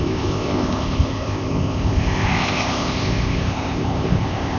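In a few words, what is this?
vehicle interior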